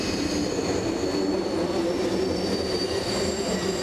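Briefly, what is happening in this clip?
Freight train of covered hopper cars rolling across a steel trestle bridge: a steady rumble of wheels on rail.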